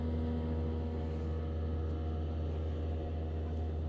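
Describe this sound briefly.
Motorboat engine running at a steady low drone that slowly grows quieter.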